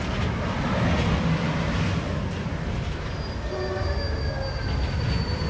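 A spinning disc thrill ride's car rolling back and forth on its steel track: a steady rumble of wheels on rail, with a thin high wheel squeal in the second half.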